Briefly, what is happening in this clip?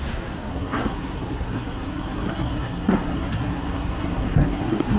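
City street traffic: a steady low rumble of passing vehicles, with a few short sharp knocks.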